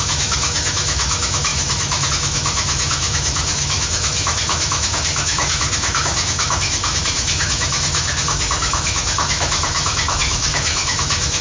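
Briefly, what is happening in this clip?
Bare palms rubbed briskly together, a fast, even back-and-forth swish of skin on skin.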